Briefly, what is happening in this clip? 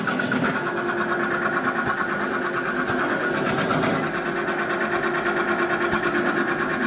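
Electric peanut slicing machine running, a steady rapid mechanical chatter as it cuts peanuts into slices, with a few brief louder knocks.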